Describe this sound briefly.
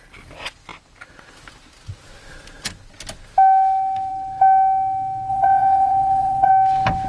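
Keys jangling and clicking in the ignition of a 1990 Ford F-350.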